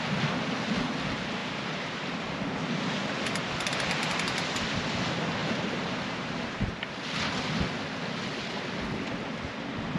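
Sea waves washing onto a shingle beach, with wind buffeting the microphone. A brief run of rapid faint clicks comes about three seconds in.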